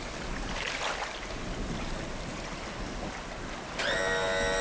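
Wind buffeting the microphone on an open beach. About four seconds in, a loud horn sounding a steady chord of several tones starts abruptly and holds.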